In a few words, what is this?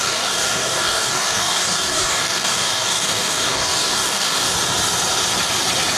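steam locomotive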